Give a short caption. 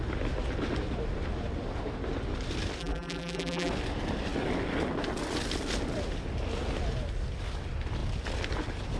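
Wind rumbling on the microphone as a Onewheel GT rides a dirt trail covered in pine needles.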